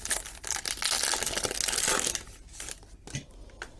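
Shiny foil trading-card pack wrapper being opened by hand, crinkling and tearing, loudest about one to two seconds in, then a few light clicks as the cards are handled.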